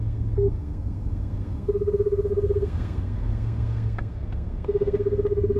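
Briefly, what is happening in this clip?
A phone call being placed.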